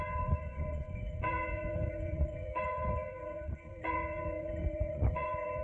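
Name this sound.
church bell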